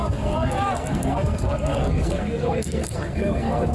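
Several distant voices calling and talking over one another across a football pitch, under a steady low rumble.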